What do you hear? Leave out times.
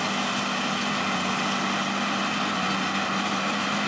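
Tractor engine and New Holland large square baler running together in a steady mechanical drone with a thin high whine over it, while the baler compresses straw and pushes a bale out onto its rear chute.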